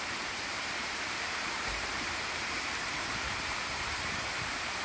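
Water rushing steadily down a rock chute and cascading into a pool, a constant hiss of falling water.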